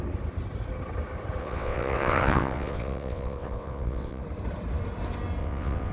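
Kaabo Wolf King GT Pro electric scooter passing close by. A rush of tyre and motor noise swells to a loud peak about two and a half seconds in, then fades as the scooter rides away, leaving a faint motor whine that drops slightly in pitch, over a steady low street rumble.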